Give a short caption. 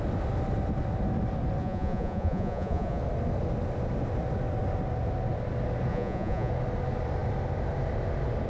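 Motorcycle engine running steadily under load on a climbing road, its pitch drifting gently up and down with the throttle, mixed with a heavy low rush of wind and road noise on the onboard camera.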